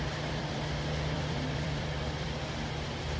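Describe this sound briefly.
A steady low hum with an even hiss behind it.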